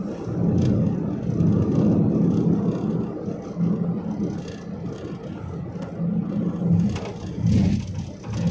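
Wind buffeting the microphone together with the running noise of a moving road vehicle, a low rumble that rises and falls in gusts, with a sharp louder gust about seven and a half seconds in.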